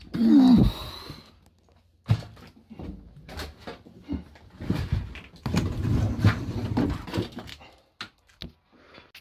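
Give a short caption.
Footsteps, knocks and scraping as someone climbs into an abandoned railway passenger coach and moves down its aisle.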